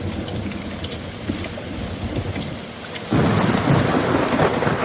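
Rain and thunder, a thunderstorm with steady rain; a louder rumble of thunder breaks in about three seconds in.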